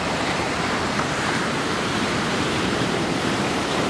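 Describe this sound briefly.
Ocean surf breaking and washing up the sand.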